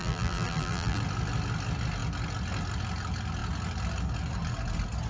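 Fifth-generation Chevrolet Camaro idling at the kerb, a steady deep exhaust rumble from its tailpipes.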